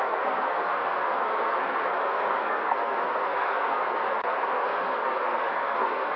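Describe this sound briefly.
Small woodland stream running and splashing over rocks in a low cascade: a steady, even rush of water.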